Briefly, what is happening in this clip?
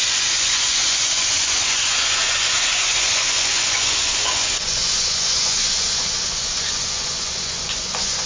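Marinated chicken strips hitting hot oil in a steel kadai.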